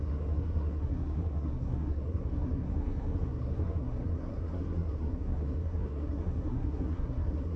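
Ponsse Buffalo forwarder's diesel engine and crane hydraulics running steadily while the loader crane swings, heard from inside the cab as a low, even drone with a steady hum above it.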